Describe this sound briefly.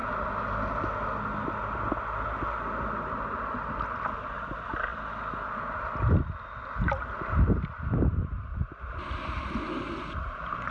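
Muffled underwater sound heard through a camera's waterproof housing: a steady drone with gurgling water and irregular low thuds and surges from movement in the water.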